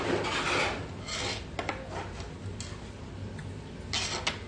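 Close-up eating noise for about the first second, then a metal spoon clinking and scraping against a metal ramen pot in a string of sharp clicks and short scrapes, the loudest a little after four seconds in.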